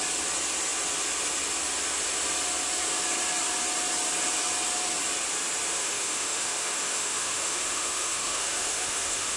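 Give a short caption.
Handheld hair dryer running steadily, a constant airy rush as it is played over wet hair.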